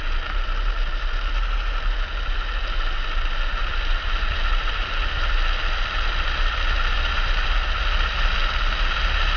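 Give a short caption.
Wind rushing over a helmet-mounted camera microphone, with the wheels of an engineless speed trike running on the asphalt during a fast downhill descent.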